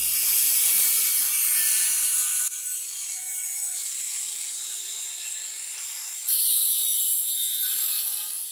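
Angle grinder with a cut-off disc cutting through the steel plate of an old circular saw blade, a steady high-pitched grinding. It eases slightly about two and a half seconds in and gets louder again about six and a half seconds in.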